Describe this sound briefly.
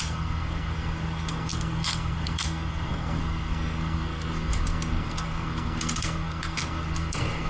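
Light, scattered clicks and taps of a plastic chassis brace and small screws being handled and fitted by hand on an RC buggy chassis, over a steady low hum.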